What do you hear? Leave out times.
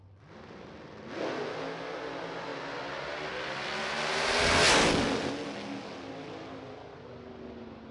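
Drag racing cars launching and accelerating hard down the strip at full throttle.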